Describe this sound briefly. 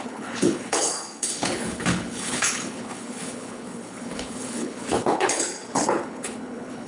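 Sharp metallic clicks and clinks with a brief ring, a hand tool working on the small metal hardware of a magnet catch.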